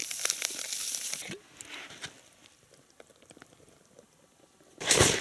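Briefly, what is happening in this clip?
Rustling and crinkling of a bag being handled.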